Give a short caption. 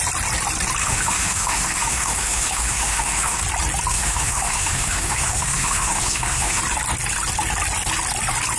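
Water trickling and splashing steadily as a tiered clay-pot fountain pours into a garden pond.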